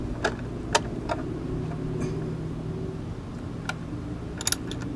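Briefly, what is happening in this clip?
Scattered metallic clicks of a socket ratchet and extension turning a motorcycle belly-pan bolt in short strokes, spaced irregularly, over a faint steady low hum.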